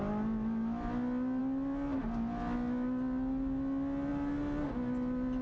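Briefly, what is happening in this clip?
Rally car engine heard from inside the cockpit under hard acceleration on a special stage.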